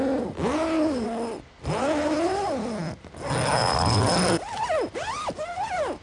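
A series of drawn-out yowling calls that waver up and down in pitch, separated by short breaks, ending in about four quick swooping calls.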